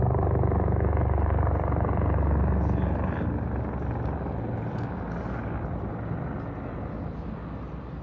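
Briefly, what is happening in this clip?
Heavy engine passing by with a low, even drone.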